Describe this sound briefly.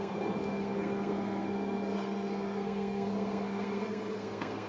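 Metal lathe shop.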